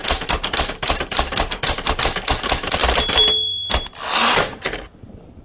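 Typewriter keys clacking rapidly for about four seconds, then a single bell ding and the carriage being returned with a sliding sound and a knock.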